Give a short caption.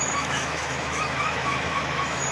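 Shantui SD16 crawler bulldozer's diesel engine running steadily under load as the blade pushes soil and grass. It grows gradually louder as the machine comes closer.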